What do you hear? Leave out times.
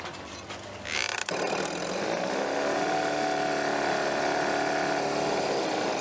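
Small outboard motor being handled and pull-started: knocks and a few short rasping pulls on the starter cord.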